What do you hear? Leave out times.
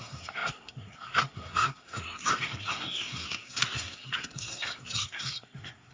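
Small dog whimpering in a run of short high whines, with panting, as it is held and rubbed down.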